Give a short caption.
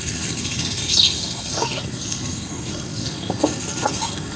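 Domestic ducks and chickens foraging: scattered short quacks and clucks.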